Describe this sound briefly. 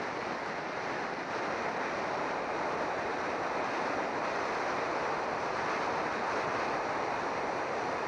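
Steady rush of wind over a bicycle-mounted camera's microphone during a fast downhill road descent.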